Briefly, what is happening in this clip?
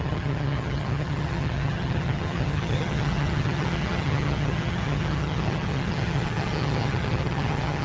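City traffic heard from the open top deck of a moving double-decker bus.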